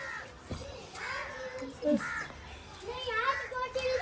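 Crows cawing in the background: a few short caws roughly a second apart, fairly faint.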